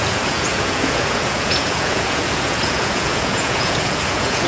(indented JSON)
{
  "title": "Miur Wood hikers, California",
  "description": "morning hikers in Miur Wood valley",
  "latitude": "37.90",
  "longitude": "-122.58",
  "altitude": "47",
  "timezone": "Europe/Tallinn"
}